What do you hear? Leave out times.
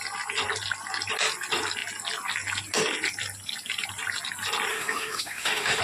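A metal ladle stirring and scraping chicken and papaya pieces around an aluminium kadai of wet, simmering curry, with repeated clinks and splashy scrapes.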